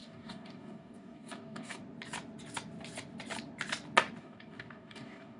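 Tarot cards being shuffled by hand: a run of quick papery clicks and flicks, densest over the first five seconds, with the sharpest snap about four seconds in.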